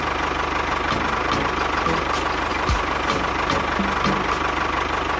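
Tractor engine idling, with an even knock repeating about three times a second over a steady hum.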